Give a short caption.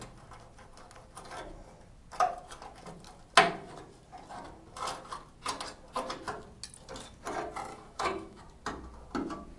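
Rusted sheet steel of a VW bus's lower A-post being picked at and broken off by a gloved hand: scattered small cracks, scrapes and clicks.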